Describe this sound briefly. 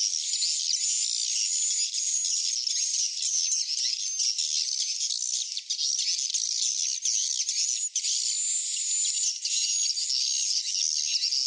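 Recorded swiftlet calls of the kind played as a swiftlet-house lure ('inap panggil' sound, to call birds in and keep them roosting).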